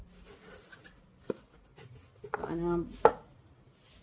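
Handling noise from a canvas pencil roll and cardboard gift box: soft rustling with two sharp taps, one about halfway through and a louder one near the end. Just before the louder tap, a woman gives a short hummed "mm".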